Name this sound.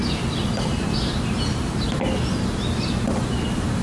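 ambience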